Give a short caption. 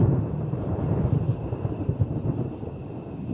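Thunder rolling.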